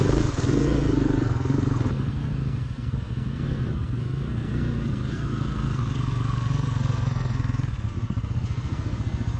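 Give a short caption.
Adventure motorcycle engine running while riding, its note shifting a few times with throttle and gears.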